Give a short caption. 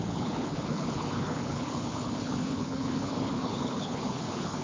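Road traffic on a wet road: motorcycles, cars and buses passing, with engines running and tyres hissing on the wet surface.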